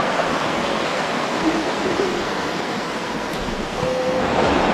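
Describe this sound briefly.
Shallow mountain creek running over rocks.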